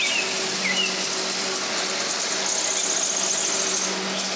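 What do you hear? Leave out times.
Rice combine harvester's engine running steadily close by, a low drone.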